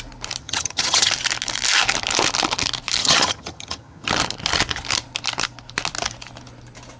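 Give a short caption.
Plastic wrapping on a sealed box of baseball cards being torn open.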